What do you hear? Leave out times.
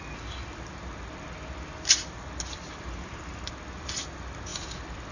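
Plastic measuring spoon scooping and tapping as salt and sugar are spooned into a paper cup: a few sharp, light clicks.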